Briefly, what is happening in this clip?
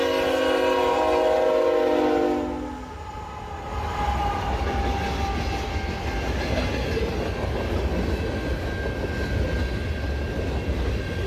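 Freight train led by GE ET44AC diesel locomotives.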